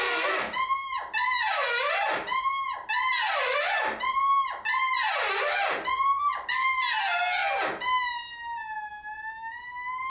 doors screeching, hotel opera, Linz
doors screech free-jazz